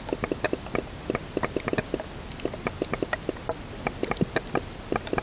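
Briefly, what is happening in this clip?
Underwater crackle: a dense, irregular stream of small sharp clicks and ticks, heard through a submerged camera.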